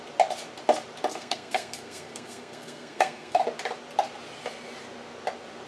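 Spoon scraping and knocking against the inside of a sour cream tub, scooping out the last of the sour cream: a dozen or so short, irregular clicks and knocks, some in quick runs.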